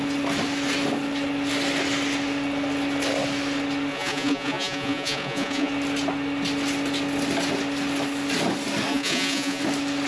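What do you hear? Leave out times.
Concrete being spread and levelled by hand: scraping of a rake and tamp through wet concrete, with knocks from wheelbarrows on boards, over a steady mechanical hum.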